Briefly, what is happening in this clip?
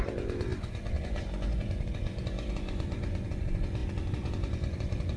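Chainsaw revving hard several times in a row, its pitch sweeping up and down with each blip of the throttle.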